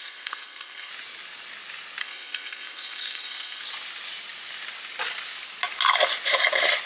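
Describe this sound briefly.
Clinks and scrapes of a metal spoon against a plastic tub and glass jar.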